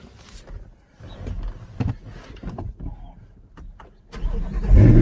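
Light rustling and clicks, then near the end a 2020 Corvette's 6.2-litre LT2 V8 cranks, fires and runs at a steady idle.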